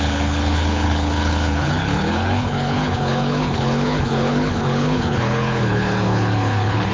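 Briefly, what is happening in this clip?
Pickup truck engine revving hard through a burnout, with its tyres spinning.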